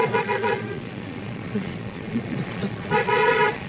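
Car horn honking: a rapid string of about five short toots, then one longer blast about three seconds in, over the steady road noise of a moving car.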